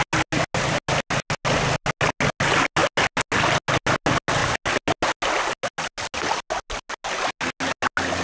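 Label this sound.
wind and water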